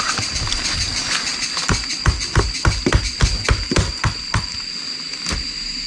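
A blade chopping through tree roots in a dig hole: a quick run of about ten sharp chops, roughly three a second, then one more after a short pause. A steady high insect drone runs underneath.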